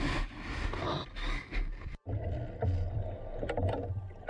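Water splashing and sloshing around a camera held at the surface of a river, in several surges. About two seconds in it cuts off sharply, then comes muffled underwater sound with bubbling, a low rumble and a few sharp knocks.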